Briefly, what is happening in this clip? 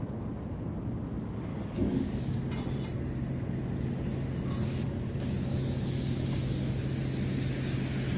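Self-service car wash high-pressure wand spraying water onto a minivan's body, a dense steady hiss.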